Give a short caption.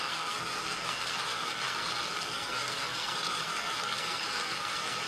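Handheld craft heat tool running steadily, an even whir with a constant whine, drying freshly coloured ink on paper.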